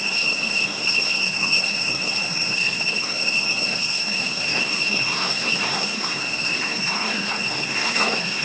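Steady, high-pitched insect drone, one unbroken buzzing tone with a higher overtone, over a low background hiss.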